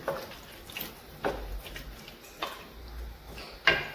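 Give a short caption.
Wooden spoon stirring vegetables in water in a metal pot: faint, irregular clicks and knocks as the spoon hits the side of the pot, about nine in all.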